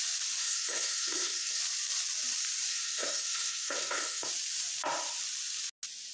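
Chopped onions sizzling in ghee in a non-stick frying pan as a spatula stirs them, with a series of short scrapes against the pan. The sizzle cuts out briefly near the end and is quieter after.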